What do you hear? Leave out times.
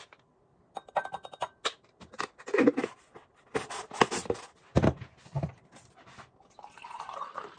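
Plastic supplement tub and scoop handled on a counter, with scattered light clicks and knocks.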